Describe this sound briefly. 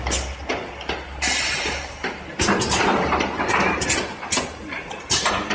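Champagne bottling line machinery running.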